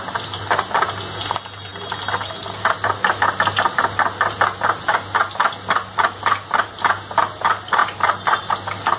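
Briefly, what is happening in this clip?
Gram-flour batter shaken through a perforated foil container over hot oil, boondi sizzling as it fries.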